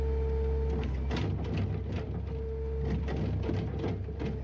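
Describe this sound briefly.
Loader engine running steadily with a steady whine.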